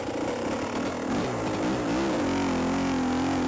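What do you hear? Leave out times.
Small engine of an off-road vehicle running under varying throttle as it is ridden over a rutted, muddy track, its pitch rising and falling.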